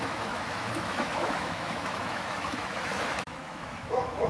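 Motorboat running past on the water: a steady rush of engine and churned wake that cuts off abruptly about three and a half seconds in, leaving a quieter waterside ambience.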